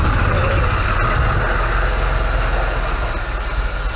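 Steady low engine rumble of road traffic with a hiss over it, easing a little after the first second. A single sharp click comes about a second in.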